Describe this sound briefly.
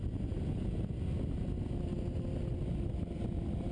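Suzuki GSR 750 inline-four motorcycle engine pulling along at moderate revs, its note rising and falling with the throttle through the bends.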